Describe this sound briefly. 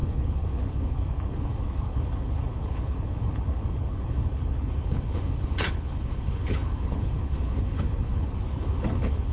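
Steel tie-down chain and load binder rattling and clanking as the chain is handled on the trailer deck.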